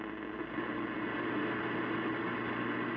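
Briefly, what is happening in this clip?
1937 Philco 37-610 tube radio's loudspeaker hissing with shortwave static as the dial is turned, with no station coming in: little is receivable on the lower shortwave bands in daytime.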